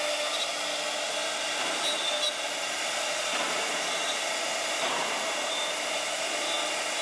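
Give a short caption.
CNC router spindle running steadily while its small carving bit cuts a relief pattern into a wooden panel: a continuous whirring whine over the noise of the cut.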